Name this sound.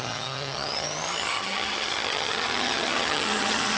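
diesel truck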